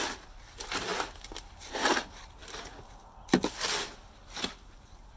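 A hoe dragged back and forth through a stiff, dry concrete mix in a wheelbarrow: about six separate gritty scrapes and crunches.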